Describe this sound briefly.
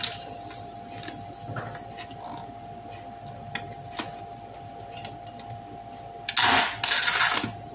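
Plastic squeeze bottle of Dijon mustard being squeezed into a measuring spoon, giving short sharp squirts.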